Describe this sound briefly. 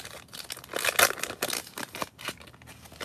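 Foil wrapper of a Topps Chrome trading card pack being torn open and crumpled by hand.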